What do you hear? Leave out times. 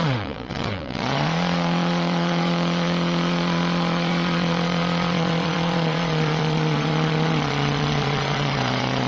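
VT 85 2R 85cc inline-twin four-stroke gasoline model aircraft engine running with its propeller turning.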